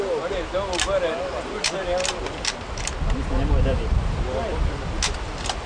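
Men talking briefly in the field, with about half a dozen sharp clicks from handled gear and a low rumble in the middle.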